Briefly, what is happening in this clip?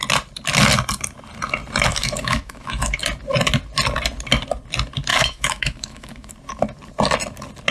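Hands rummaging through a wooden bowl full of plastic markers and pens, the barrels clicking and clattering against each other in a dense, irregular stream.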